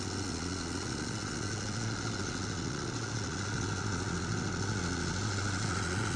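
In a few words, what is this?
tractor engine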